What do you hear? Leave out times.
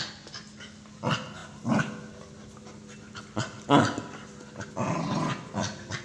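Several dogs growling in short, irregular bursts as they tussle and bite at each other.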